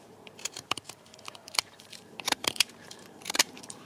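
Tanto blade of a survival baton whittling a damp, knotty stick: a string of short, irregular scraping cuts as the blade shaves the wood, which resists the blade.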